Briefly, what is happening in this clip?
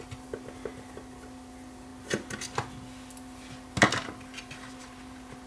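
Screws being taken out of a multimeter's circuit board with a small hand screwdriver: scattered light clicks and taps of the tool, the small screws and the plastic case, irregularly spaced and a few sharper than the rest.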